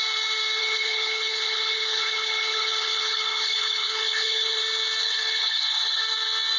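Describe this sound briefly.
Dremel rotary tool running at high speed in a V-plotter CNC, its bit cutting a groove into the board as the tool head is drawn along: a steady high whine with a grinding hiss, its pitch wavering slightly.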